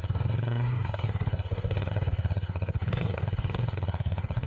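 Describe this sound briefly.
CFMoto CForce 550 ATV's single-cylinder engine running at low speed as the quad crawls through snow on a slope.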